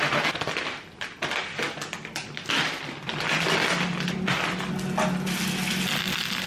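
Plastic bag of frozen gyoza crinkling and rustling as it is cut open with a large kitchen knife and handled: a dense run of crackles and rustles. A steady low hum comes in about halfway through.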